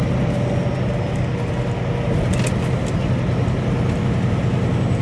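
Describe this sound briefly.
A truck on the road, its engine and road noise making a steady low rumble.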